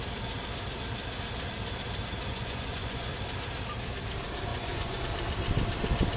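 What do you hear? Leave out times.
A carbureted Chevy V8 with a Holley carburetor idling steadily.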